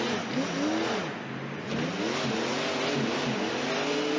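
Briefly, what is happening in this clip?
Old two-wheel-drive Ford F250 pickup's engine revving up and falling back again and again as the stuck truck tries to drive out of soft ground, with a rush of noise during the first and loudest surge.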